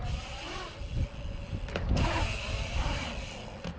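Bike tyres rolling over a concrete skatepark bowl, a steady rumble with wind rushing on the microphone, and a sharp knock about two seconds in.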